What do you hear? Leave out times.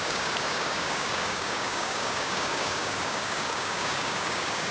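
Snowy River rushing steadily.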